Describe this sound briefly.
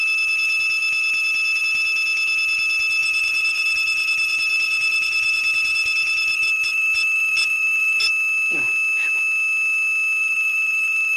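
Cardiac monitor sounding a steady, unbroken flatline tone during a held cardiac resuscitation, the sign that no heartbeat is showing.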